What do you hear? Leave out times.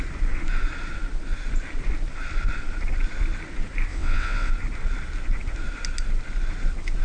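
Wind and tyre noise of a hybrid bicycle rolling along a paved trail, picked up by a camera on the moving bike, with a steady low rumble throughout.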